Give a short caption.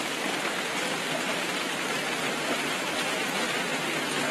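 Light rain falling, a faint steady hiss with scattered drips.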